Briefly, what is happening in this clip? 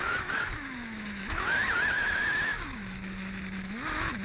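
Team Associated RC8B 1/8-scale nitro buggy's two-stroke glow engine, heard onboard, revving hard.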